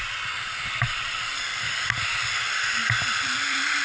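Skis sliding downhill over packed snow with a steady hiss, broken by four sharp clicks about a second apart.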